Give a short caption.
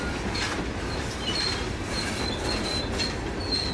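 Freight cars rolling past at close range: a steady rumble of steel wheels with clacking over the rail joints.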